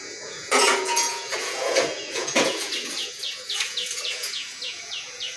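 A sharp knock about half a second in and a smaller one a couple of seconds later, then a bird calling in a quick run of short falling chirps, about three a second.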